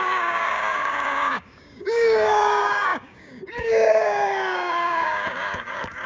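A man's primal scream, pushed from the belly: a long, loud scream that breaks off about a second in, then two more long screams, each sliding slowly down in pitch, the last one fading away.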